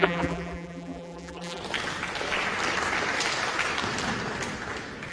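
Pool balls clicking as a shot is played, then the audience applauding, the applause building about one and a half seconds in and dying away near the end.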